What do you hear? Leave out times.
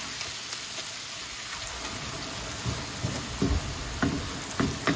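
Onions and tomatoes sizzling gently in a frying pan on a gas flame just turned down, with scattered light knocks and scrapes of a wooden spatula against the pan as it stirs.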